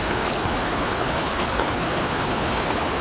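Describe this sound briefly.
Steady rain falling, with many small, sharp drop ticks scattered throughout.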